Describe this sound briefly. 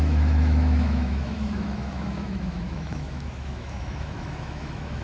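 Large diesel engines of heavy Caterpillar mining machinery running with a deep, steady drone.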